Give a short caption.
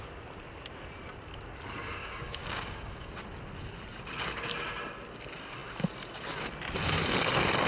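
Ski edges carving and scraping across hard-packed snow as giant slalom racers pass close by, in two loud rushes.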